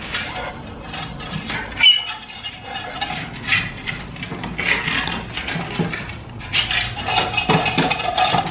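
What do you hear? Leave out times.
A metal hand tool scraping and chipping out crumbly concrete and mortar that had not had time to cure: repeated gritty scrapes and metallic clinks.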